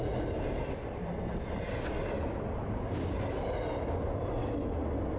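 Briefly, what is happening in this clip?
Pacific National freight train's wagons rolling directly overhead on the rails: a loud, steady rumble with the wheels clacking over the track in a regular beat.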